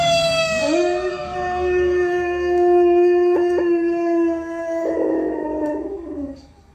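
A dog howling in one long, held note along with a fire engine's siren, the two pitched sounds running together and both dying away near the end.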